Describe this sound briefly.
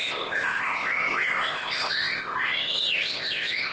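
White-rumped shama singing: a fast, unbroken stream of loud, varied whistles, slurred glides and rapid chattering notes, with other birds singing over it.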